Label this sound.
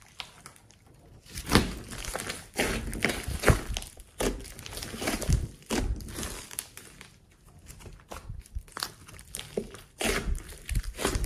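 slime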